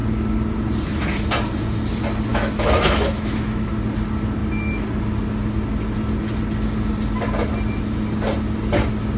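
Scania OmniCity single-deck bus idling at a stop, heard from inside the saloon: a steady low engine hum. Short clatters and rustles come about a second in and again around eight seconds as a passenger boards.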